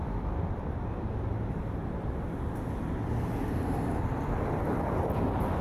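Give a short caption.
Roadside traffic noise.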